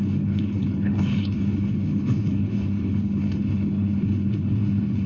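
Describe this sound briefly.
A steady low hum with a few brief rustles and clicks scattered through it.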